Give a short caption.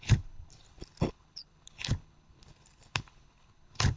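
Clear floam slime packed with small foam beads crunching and popping as fingers poke and press into it in a plastic tub.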